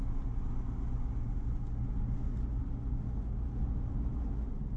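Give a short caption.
Car cruising at highway speed: a steady low rumble of tyres on the road and engine drone, with three brief swells of hiss over it.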